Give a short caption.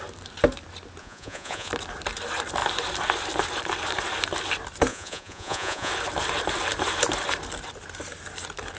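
Wire balloon whisk stirring browned butter into financier batter in a stainless steel bowl: a faint, continuous scraping and swishing of the wires through the thick batter.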